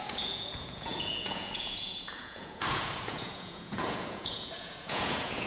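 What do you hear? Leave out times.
A badminton doubles rally.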